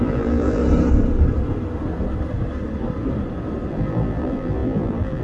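Steady low rumble of a two-wheeler riding along a road: the engine running with tyre and wind noise.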